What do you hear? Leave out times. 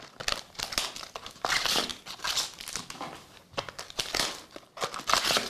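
A cardboard trading-card box being torn open by hand, with its wrapper crinkling in irregular bursts.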